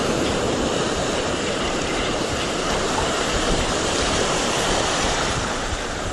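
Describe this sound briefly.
Sea surf washing in on the shore, with wind buffeting the microphone and the noise rising and falling unevenly.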